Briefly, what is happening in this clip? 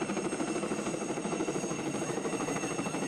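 Police helicopter flying low overhead as it comes in to land: a loud, steady rotor beat with a high steady turbine whine over it.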